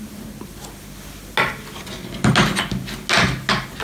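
Wooden game discs clacking on a wooden tabletop and against each other as they are set down and gathered from a stack. After a quiet start there are a handful of sharp knocks, the first about one and a half seconds in.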